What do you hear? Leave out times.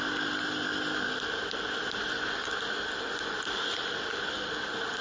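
Euro Keeway Rapido 110's small single-cylinder engine running under way in the rain, heard under steady wind and wet-road noise.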